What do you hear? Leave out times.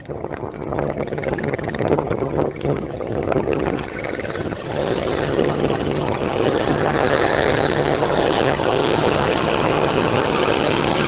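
Helicopter hovering low, its rotor and engine loud and steady.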